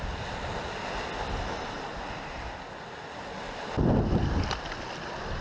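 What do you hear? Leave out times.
Wind buffeting the microphone over the wash of the sea on the rocks.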